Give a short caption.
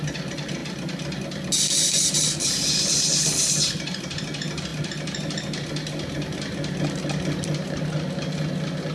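Homemade magnet-coupled crank engine prototype, driven by a small electric motor, running steadily with a low mechanical hum from its spinning steel flywheel stack. Bursts of high hissing noise come and go over the hum.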